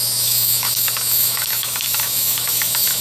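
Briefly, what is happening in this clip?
Aerosol spray paint cans (Rust-Oleum American Accents) hissing in many short sprays mixed with sharp clicks.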